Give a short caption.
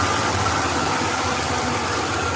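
Torpedo 4506 tractor's diesel engine running, heard from the driver's seat.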